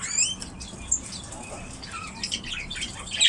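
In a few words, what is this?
songbirds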